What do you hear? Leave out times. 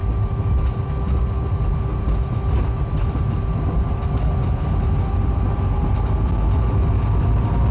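Heathrow pod, a battery-electric driverless rapid-transit car on rubber tyres, heard from inside the cabin as it pulls away and speeds up.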